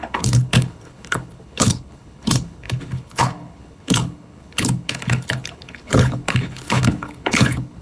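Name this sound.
slime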